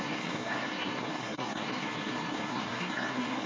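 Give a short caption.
Light rail train rolling past, a steady even noise with no breaks.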